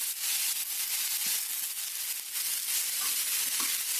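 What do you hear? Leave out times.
Vegetables stir-frying in a hot wok.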